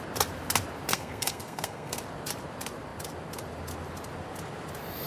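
Footsteps of a dog walking away: evenly spaced light clicks, about three a second, fading away.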